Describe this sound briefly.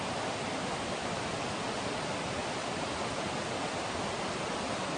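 Steady, even rush of a waterfall about 25 metres high pouring into its pool.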